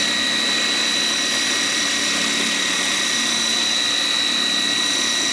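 DeWalt DCPW550 cordless 20V power cleaner switched on and running on its low setting. A steady high whine from its motor and pump sits over the hiss of the water jet spraying onto a muddy ATV fender. It starts abruptly just after the beginning.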